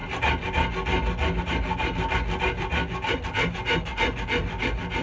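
A hand rasp shaping a hickory axe handle's palm swell, with quick, even scraping strokes, several a second, that round off the corners left by the bandsaw.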